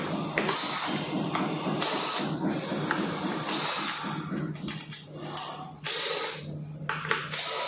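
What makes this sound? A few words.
cordless drill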